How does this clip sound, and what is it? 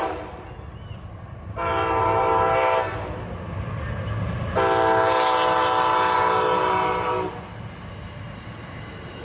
Sound effects > Vehicles
Train Sound 2025/12/01
Train sound, recorded 2025/12/01 on an iPhone 12 Mini I didn't catch the approach. One of these days I might try to go out there and wait with my mic ready to get a full recording, it's such a cool haunting urban sound
honk, horn, train, railroad